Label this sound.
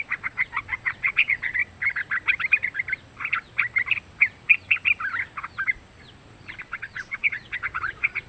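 bulbul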